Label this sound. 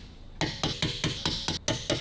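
wrench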